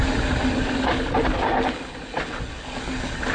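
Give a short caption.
Mountain bike being ridden along a dirt trail: tyres rolling and the bike rattling, with wind rushing over the microphone.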